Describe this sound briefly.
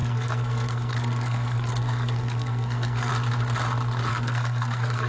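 Clear plastic wrapping and a plastic mailer bag crinkling and rustling as hands unwrap silicone resin molds, with a few sharp taps along the way. A steady low hum runs underneath throughout.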